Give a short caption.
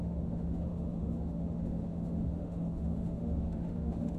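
Steady low engine and road rumble with a constant hum, heard from inside a moving vehicle.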